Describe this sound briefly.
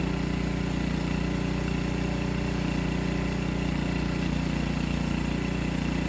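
Portable bandsaw mill running steadily, its engine holding an even speed as the saw head and band blade are pushed along a log.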